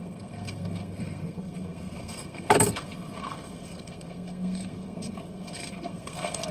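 Small handling sounds of takeout food and drink cups, light rustles over a steady low hum in a parked car's cabin, with one short sharp clatter about three seconds in, the loudest sound.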